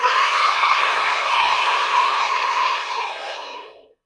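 A crowd of children cheering and shouting together, fading out over the last second.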